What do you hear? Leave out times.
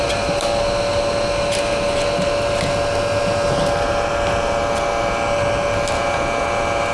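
Creality CR-100 mini 3D printer, switched on, giving off a steady electrical hum while filament is fed into it by hand. Scattered clicks and plastic taps of handling come and go over the hum.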